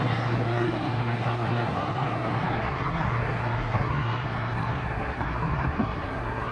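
EMD F40PH-2 diesel locomotive running under power with a steady low drone and hum, getting slightly quieter as it moves off.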